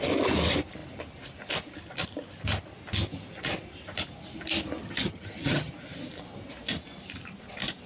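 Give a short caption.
Close mouth sounds of a person eating rice and curry with her fingers: chewing and wet smacking heard as a string of short, soft clicks.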